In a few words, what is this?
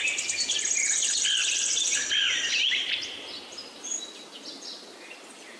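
songbird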